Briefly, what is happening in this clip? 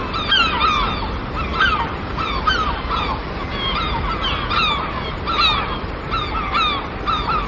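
A flock of gulls calling.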